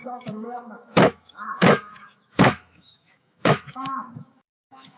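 Cleaver chopping raw chicken on a thick round wooden chopping board: four sharp chops, spaced well under a second apart at first, then a slightly longer gap before the last.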